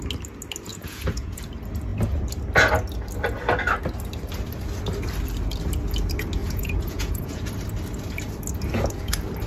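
Water dripping and trickling from an aquaponics grow tray into the aquarium beneath it. A few clearer drips fall about two and a half, three and a half and nine seconds in, over a low steady hum.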